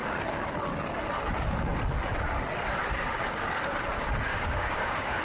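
Heavy rain falling in a steady, loud hiss, with runoff streaming down off a steel bridge deck. A low, uneven rumble joins in about a second in.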